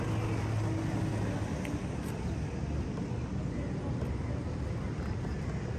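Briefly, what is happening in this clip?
Steady street noise of motor traffic.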